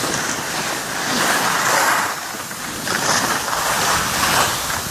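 Skis sliding and scraping over packed, tracked snow: a rough hiss that swells and fades a few times.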